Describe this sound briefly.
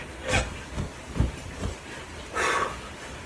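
Jumping jacks.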